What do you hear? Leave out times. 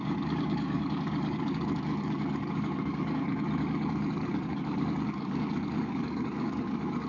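A rusty drag-race pickup's engine idling steadily and loud.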